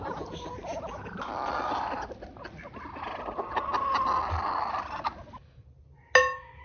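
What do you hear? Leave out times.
Chickens clucking for most of the stretch.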